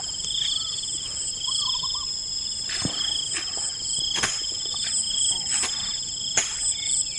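Insects chirping in a rice paddy: several steady high-pitched trills, with a pulsed chirp repeating about once a second. A few sharp clicks fall in the middle and later part.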